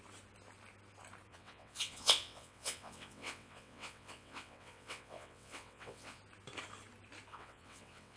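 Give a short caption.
Close-up mouth sounds of a person chewing rice and chickpeas eaten by hand, with wet smacks and small clicks scattered irregularly throughout.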